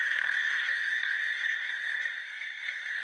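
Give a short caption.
Male toads calling in a breeding chorus: a continuous high-pitched trill with no breaks.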